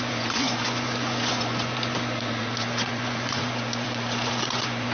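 A steady low hum with a faint steady tone above it, broken by a few short clicks and rustles of handling, the clearest about half a second in and near the end.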